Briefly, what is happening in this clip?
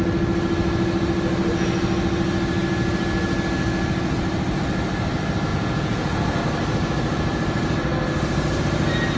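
A steady, low mechanical hum, like machinery running, holding the same pitch throughout.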